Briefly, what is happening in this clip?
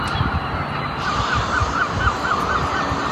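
Birds calling in quick runs of short repeated notes.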